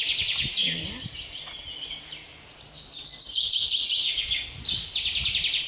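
Songbirds singing: several rapid trilled phrases of quickly repeated high notes. The loudest phrase comes about three seconds in and slides down in pitch.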